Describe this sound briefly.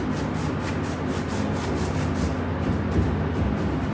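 Paintbrush scrubbing back and forth on a wooden cabinet door: quick, even rubbing strokes, with a couple of light clicks.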